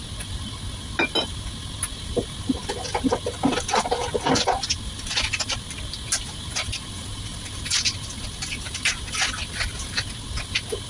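Tomato and onion curry base cooking under the glass lid of a wok, bubbling with irregular pops and splutters, busiest around three and a half to four and a half seconds in.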